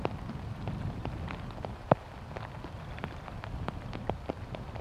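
Rain falling, with individual drops ticking irregularly close to the microphone, one sharper tick about two seconds in, over a low steady rumble.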